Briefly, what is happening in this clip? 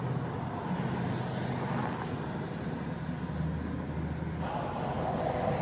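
Road traffic: heavy-duty pickup trucks towing gooseneck horse trailers driving past, engine and tyre noise swelling as they go by. The sound changes abruptly a couple of times.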